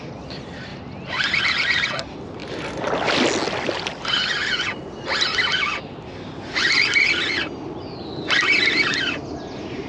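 Spinning reel's drag buzzing in repeated short bursts, about six in all, as a hooked carp pulls line off against it. About two and a half seconds in there is a rougher, lower rush.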